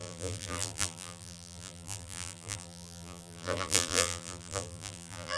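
A few light clicks and knocks, then a rooster starts crowing near the end, one long pitched call.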